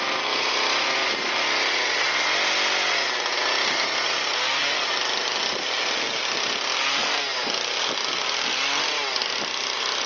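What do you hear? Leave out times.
Husqvarna gas chainsaw running and cutting into a block of white cedar.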